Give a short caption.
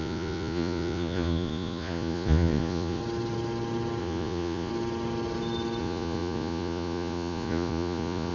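Electric-hydraulic power unit of a scrap-metal baler running with a steady hum, its low rumble swelling at times as the press works, with a couple of sharp metallic knocks.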